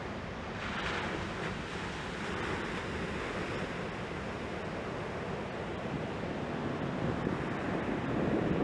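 Ocean waves breaking and washing in, a steady rushing hiss of surf, with wind buffeting the microphone in rough gusts that grow loud near the end.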